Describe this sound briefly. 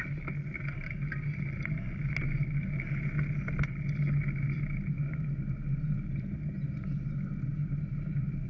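Bicycle ride noise: a steady rumble with many small clicks and rattles as the bike moves over rough ground, with wind on the microphone.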